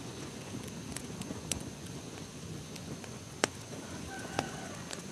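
A small open fire of dry twigs and grass burning with a low crackle and a few sharp pops, the loudest nearly three and a half seconds in.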